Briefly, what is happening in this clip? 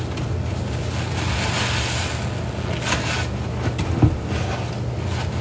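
Soapy cellulose sponges squeezed and wrung in a sink of sudsy water.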